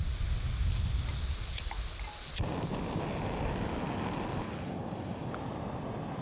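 Gas canister backpacking stove on a Primus canister: gas hissing from the opened valve, a lighter clicking, then the burner catching with a sharp pop about two and a half seconds in and burning with a steady rush of flame.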